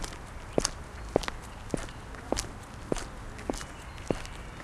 kroki-meskie-asfalt-park-lesny
[pl] Wczesna wiosna, kroki w męskim obuwiu na ulicy asfaltowej w lesie. Na końcu przejście na drogę gruntową
V4V
[eng] Early spring, steps in men's shoes on an asphalt street in the forest. At the end, a transition to a dirt road
V4V rulez
footsteps, ground, kroki, steps, walk, walking, walks